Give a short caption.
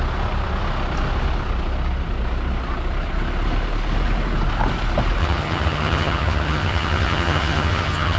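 A jeep driving along a rough gravel mountain road: a steady rumble of engine and tyres on gravel.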